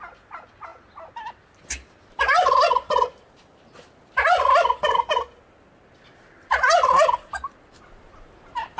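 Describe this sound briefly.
Male turkey gobbling: five loud gobbles.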